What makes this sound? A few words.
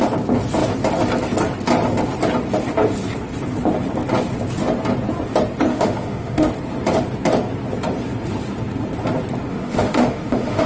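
stirring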